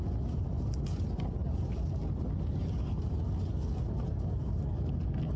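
Steady loud rumble of an Airbus A330 airliner cabin, the engine and air noise heavy in the low end and pressing on the phone microphone, with a few faint crackles.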